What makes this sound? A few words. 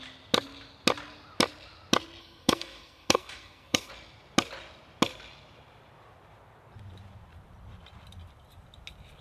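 power drill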